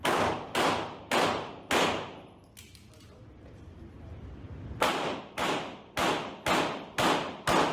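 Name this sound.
gunshot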